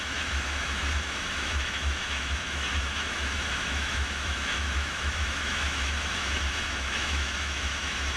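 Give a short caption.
Steady driving noise of a car at road speed, heard inside the cabin: a low, fluttering drone of engine and road, with a broad tyre and wind hiss over it.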